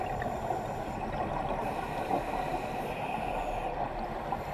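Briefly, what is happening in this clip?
Underwater ambience from a scuba dive: a steady muffled rush of water and exhaled bubbles from divers' regulators.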